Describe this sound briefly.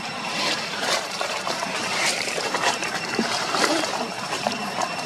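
Outdoor forest ambience with a steady high-pitched insect drone, broken by scattered short, louder sounds.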